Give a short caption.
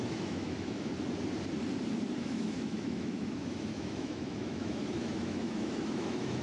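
Container wagons of a freight train passing at speed beside a station platform: a loud, steady rumble of wheels on rails.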